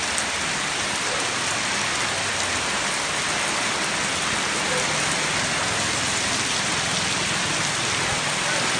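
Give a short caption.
Heavy storm rain pouring steadily, a dense even hiss.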